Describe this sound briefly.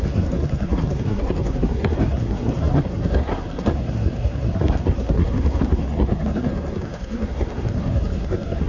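Helicopter engine and rotor noise heard from aboard the aircraft, a steady drone.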